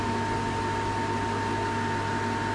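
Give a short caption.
Refrigerant recovery machine running steadily, a constant motor drone with a steady whine on top, as it pulls refrigerant out of the chiller into a recovery tank.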